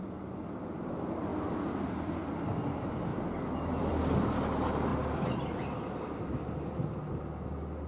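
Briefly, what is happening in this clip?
Road traffic: vehicles passing on a street.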